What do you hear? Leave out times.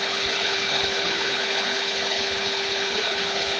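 Canister vacuum cleaner running steadily with a constant hum, its hose and floor tool being worked over a carpet.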